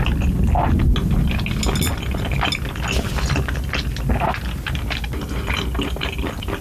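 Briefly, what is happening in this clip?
Close-miked wet chewing and smacking of very chewy bunmoja, thick sweet-potato-starch noodles in cream sauce: many small irregular sticky mouth clicks.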